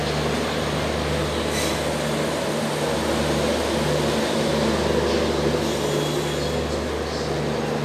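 Passenger train hauled by a WAP-4 electric locomotive rolling through the station: steady rumble of wheels on rail, with a low hum that drops out and returns every second or so.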